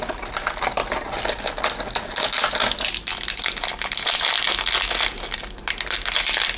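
Shiny plastic blind-bag wrapper crinkling as it is handled and torn open by hand: a dense run of crackles, with a short lull about four and a half seconds in.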